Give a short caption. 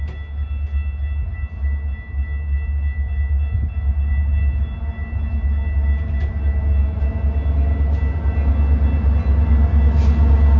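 Metra diesel commuter train approaching and pulling into the station, its engine and wheel rumble growing steadily louder. A steady high tone sounds through most of it.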